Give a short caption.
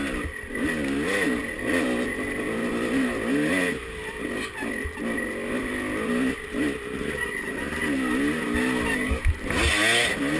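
Dirt bike engine revving up and down over and over as it is ridden along a rough trail, with a few sharp thumps over bumps.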